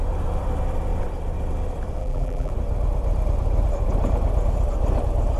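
Harley-Davidson Ultra Limited's V-twin engine running with a steady low rumble.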